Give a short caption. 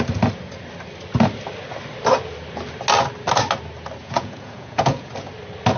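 Scattered clicks, taps and knocks of plastic and metal computer parts being handled: a hard drive in its plastic caddy fitted into a small desktop PC case and its cables pushed home.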